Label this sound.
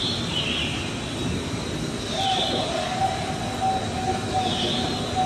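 birds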